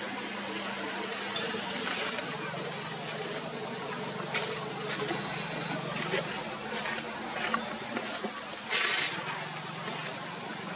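Insects droning in a steady high-pitched whine, with a few brief noises over it, the loudest about nine seconds in.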